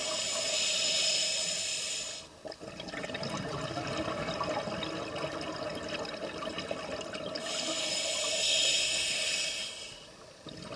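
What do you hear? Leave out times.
Scuba regulator breathing underwater.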